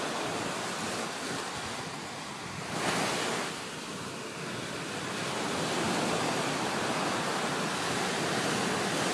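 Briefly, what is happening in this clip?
Small surf breaking and washing up on a sandy beach, with wind buffeting the microphone.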